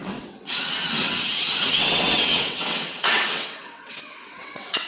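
Handheld power drill running at the ceiling for about two seconds with a high whine, followed by a single sharp knock.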